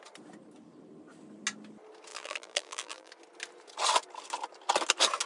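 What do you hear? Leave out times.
Irregular clunks, clatters and rattles of tools and objects being handled, moved and set down around a garage workshop.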